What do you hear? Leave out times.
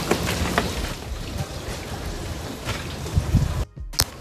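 Water sloshing and trickling in a plastic basin as it is carried, over a low steady outdoor hiss.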